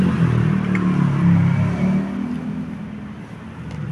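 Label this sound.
vehicle engine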